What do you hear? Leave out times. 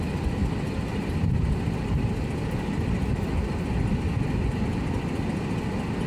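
A steady low rumble like an idling vehicle engine.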